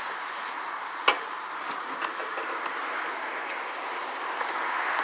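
A lathe on a wooden pallet, hanging from an engine crane's chain, being rocked and shifted by hand: one sharp knock about a second in and a few small clicks and creaks, over a steady rushing background.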